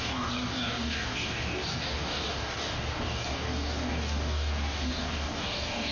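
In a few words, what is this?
birds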